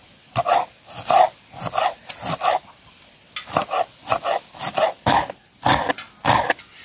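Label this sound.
knife chopping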